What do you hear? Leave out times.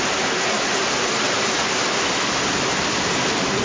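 Water mill's jet spraying onto a horizontal water wheel and rushing out through the stone tailrace: a steady, dense roar of falling and splashing water.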